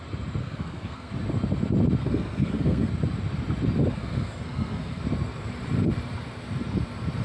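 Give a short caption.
Renfe class 251 electric locomotive approaching with a freight train, its low rumble growing steadily louder as it nears.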